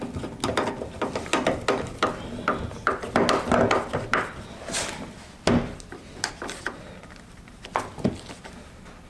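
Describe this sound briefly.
Screwdriver clicking and scraping on the door handle's mounting screw in the edge of a Mk2 Volkswagen door, with small metallic knocks.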